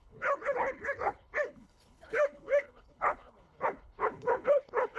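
A three-month-old Danseong-gae puppy, a Korean boar-hunting dog, barking at a wild boar: a rapid string of high yipping barks, some coming in quick runs of three or four.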